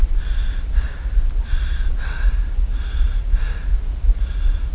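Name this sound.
breathing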